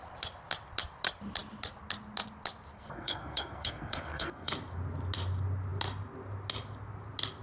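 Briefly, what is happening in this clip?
Camping hammer driving a metal tent peg into gravel, each blow a sharp strike with a short metallic ring.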